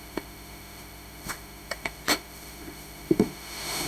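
Light clicks and knocks from a plastic baby bottle being handled and set aside: a few faint ticks, one sharp click a little past halfway, then two soft low knocks near the end.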